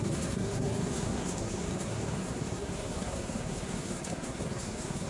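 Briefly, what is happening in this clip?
Pressure washer running: a steady low motor hum under the hiss of the high-pressure water jet hitting a motorcycle.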